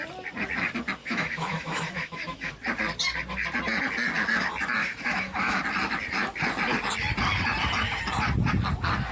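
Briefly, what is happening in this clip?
Mixed backyard poultry flock calling.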